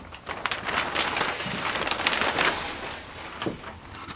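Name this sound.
rustling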